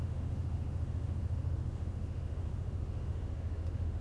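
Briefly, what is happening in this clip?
Steady low drone of the ferry's machinery heard on the open deck.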